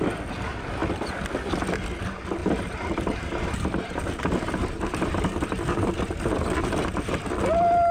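Wooden gravity go-kart rolling downhill, its wheels rumbling and rattling on the road, with wind on the microphone. About seven and a half seconds in, a brief held high call or whistle rises, holds and drops.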